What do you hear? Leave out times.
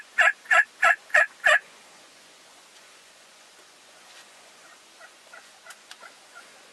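Turkey yelping.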